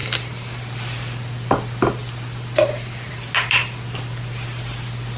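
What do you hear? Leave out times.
Kitchen utensils and small dishes knocking and clinking on a wooden board as ingredients are handled.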